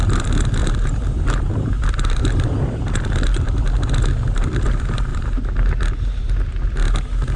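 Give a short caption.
Mountain bike riding fast down a dirt singletrack: wind buffeting the microphone, with tyre rumble and frequent short rattles and knocks as the bike goes over roots and rocks.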